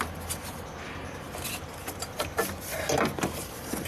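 Hands working on engine-bay parts around the brake-booster vacuum pump: light rubbing and scattered small knocks, with a short cluster of louder knocks about three seconds in, over a low steady hum.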